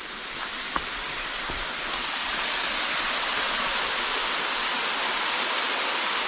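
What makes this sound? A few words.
stream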